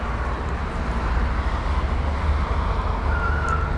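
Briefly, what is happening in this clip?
Steady outdoor road-traffic noise, with a deep low rumble that comes and goes and faint passing-vehicle sounds.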